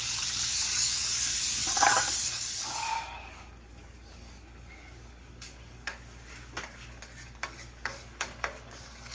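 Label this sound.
faucet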